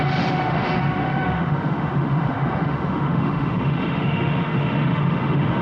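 Steady running noise of a car driving, heard from inside the car, with a few held higher tones fading out about two and a half seconds in.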